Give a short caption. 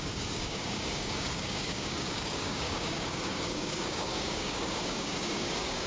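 Airbus A350-900's Rolls-Royce Trent XWB jet engines running at taxi power: a steady jet roar.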